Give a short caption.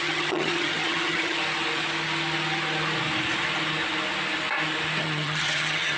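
A serving spoon clinks sharply against a metal pot and stainless steel plates as rice is dished out.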